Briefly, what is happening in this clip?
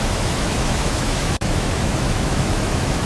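Steady autumn rain ambience: an even, unbroken hiss of rain with no separate drops or other events. It is the cover sound for a subliminal affirmation track.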